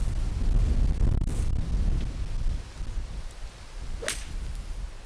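A golf club strikes the ball off dry, dormant turf with a single sharp crack about three and a half seconds in. Heavy wind rumble on the microphone runs before the strike and drops away just after it.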